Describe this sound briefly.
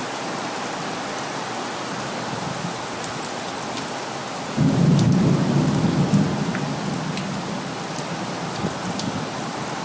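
Heavy, steady downpour hissing throughout.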